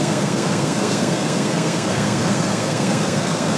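Single-engine Cessna 182's piston engine and propeller droning steadily with airflow noise, heard from inside the cockpit during the approach to land.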